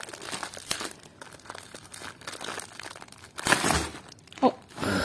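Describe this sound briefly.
Plastic bubble wrap crinkling and crackling as a parcel is handled and cut open with scissors.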